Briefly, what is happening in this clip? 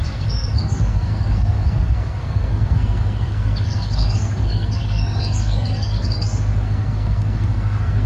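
Small birds chirping and singing in several short bursts over a steady low rumble.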